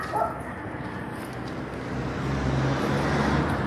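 A dog barking briefly near the start, over steady outdoor background noise, with a low hum swelling in the second half.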